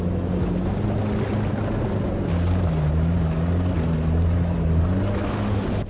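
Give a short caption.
All-terrain vehicle engine running hard at speed over bog terrain, its note wavering up and down with the throttle, over a steady rushing noise.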